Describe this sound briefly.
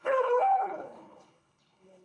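A dog whines steadily.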